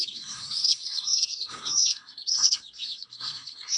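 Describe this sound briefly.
Several rain-soaked young chicks peeping continuously: a rapid run of high, arching peeps that overlap one another.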